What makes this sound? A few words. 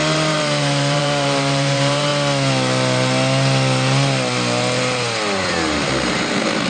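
chainsaw mill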